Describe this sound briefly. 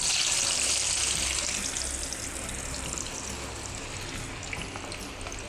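Crinkle-cut raw potato fries dropped into medium-hot oil in a frying pan for their first par-fry: a low sizzle.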